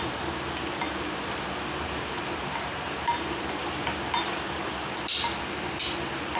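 A few light, sharp clinks and taps of utensils against a ceramic bowl, spaced irregularly and loudest a little past halfway, over a steady low hum.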